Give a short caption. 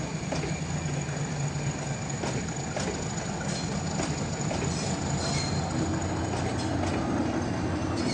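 Nilgiri Mountain Railway train passing at walking pace: wheels clicking over the rail joints, with a thin high squeal gliding slowly down in pitch throughout.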